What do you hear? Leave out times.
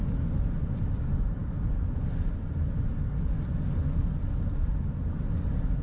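Steady low rumble of road and engine noise from a vehicle driving at road speed, heard from inside the cab.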